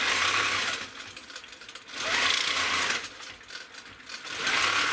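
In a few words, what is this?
quilting machine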